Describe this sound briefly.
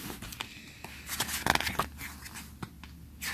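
Glossy pages of an album photobook being turned by hand: paper rustling and swishing in a few bursts, with some light clicks of paper and fingers against the pages.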